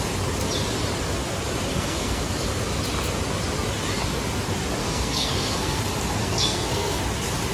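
Steady outdoor city rumble, typical of distant traffic, with a few short, high falling chirps now and then.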